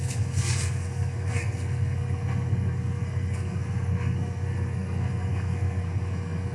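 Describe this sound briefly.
A steady low hum with a thin steady tone above it, and now and then faint scratches of a pencil drawing on paper.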